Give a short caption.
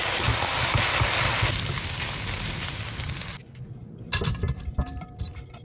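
Chicken pieces, diced onion and carrot and sliced mushrooms sizzling loudly in hot oil in a frying pan while they are stirred.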